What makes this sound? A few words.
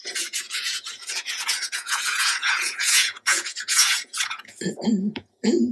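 glue bottle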